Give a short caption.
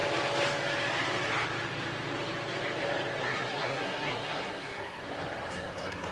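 Freight train running past close by: a loud, steady rumble of diesel locomotives and rolling wheels.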